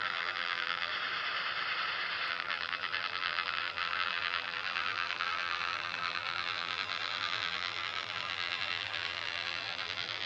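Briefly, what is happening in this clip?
Reading & Northern steam locomotive 425 and the diesel unit behind it running through a rail tunnel.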